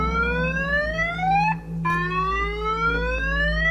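Car alarm sounding in slow rising whoops, each about two seconds long, with a brief break between them, over a steady low hum.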